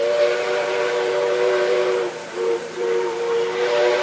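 Steam locomotive whistle sounding a chord: a long blast of about two seconds, a short toot, then another long blast, from NSWGR 59 class 5917 approaching with the train.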